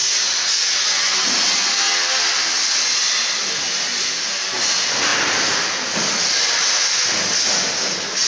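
Steady loud hissing noise, swelling briefly twice, with faint steady tones behind it early on.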